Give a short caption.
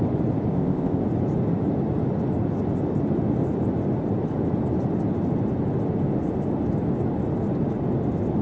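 Steady, even low rumbling noise with no pitch, rhythm or change, used as the masking background of a subliminal track.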